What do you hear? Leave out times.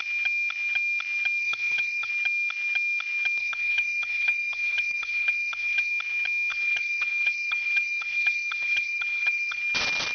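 NOAA 19 weather satellite's APT image signal, received on 137.1 MHz and FM-demodulated.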